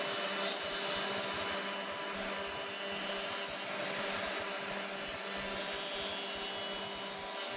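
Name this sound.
electric motor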